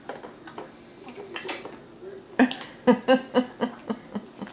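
A baby gnawing and sucking on a chicken drumstick, with wet mouth clicks and smacks. About halfway through, a quick run of short hums or grunts, around five a second, comes from the baby while it eats.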